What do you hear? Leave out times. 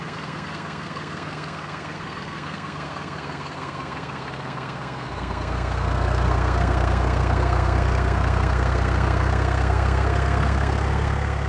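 A heavy, truck-like engine idling steadily at an even pitch.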